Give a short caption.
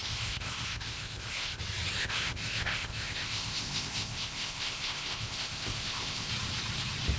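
Hand-sanding of an Old Town canoe's black gunwale: a steady scratchy rubbing in quick back-and-forth strokes, taking off shallow surface scratches before painting.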